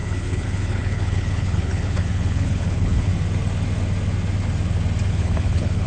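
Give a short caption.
Jeep engine running steadily at low revs as it crawls up a rocky slope.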